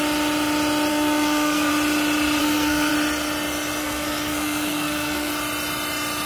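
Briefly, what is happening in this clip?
Vertical hydraulic clothing baler's pump motor running with a steady machine whine.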